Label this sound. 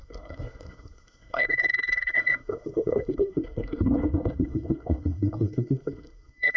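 metal detector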